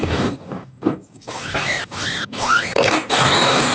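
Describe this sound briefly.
Household cleaning sounds: bedding being handled and rustled, with scattered clicks and taps.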